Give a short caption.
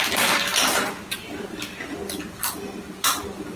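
Lay's potato chips being eaten from a crinkly foil packet: crunching and packet rustling.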